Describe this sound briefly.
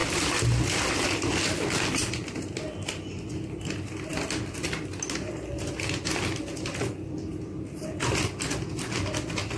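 Scissors snipping and working through a plastic courier mailer.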